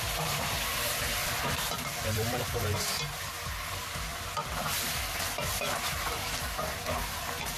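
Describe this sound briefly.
Chicken pieces sizzling in a stainless steel pot as they are sautéed with ginger and stirred with a wooden spatula. The spatula scrapes and knocks against the pot now and again over the steady hiss.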